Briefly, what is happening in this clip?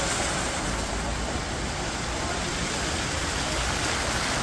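Many small water jets of a plaza fountain splashing steadily into a shallow pool.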